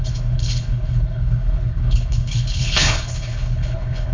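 Bundle of dry spaghetti being snapped in half by hand: a string of sharp cracks and crackles, the loudest about three seconds in, over a steady low hum.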